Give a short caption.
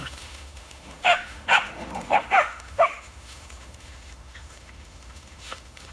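Pack of dogs barking.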